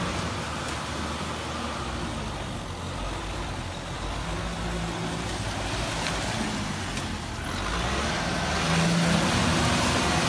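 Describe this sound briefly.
Kubota M6040SU tractor's diesel engine working under load as it pulls a rotary tiller through rice-paddy mud, its pitch rising and falling.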